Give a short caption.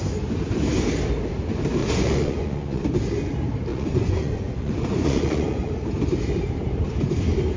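Double-stack intermodal freight train of BNSF well cars rolling past at speed. A steady rumble of car wheels on the rails.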